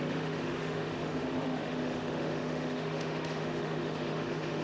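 A small generator engine running steadily with an even hum, with the light crackle of fish frying in oil on the electric stove it powers.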